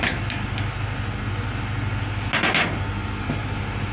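Steel rocker arms and springs clinking as they are handled and slid along a Kubota M9000 engine's rocker shaft: a few light clinks, then a louder double clink a little under two and a half seconds in, over a steady low hum.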